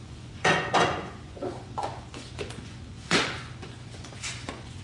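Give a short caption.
Kitchen clatter: a string of separate knocks and clinks from cookware and utensils being handled.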